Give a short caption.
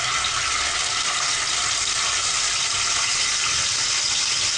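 Garlic-ginger paste sizzling as it fries in hot oil in a kadai.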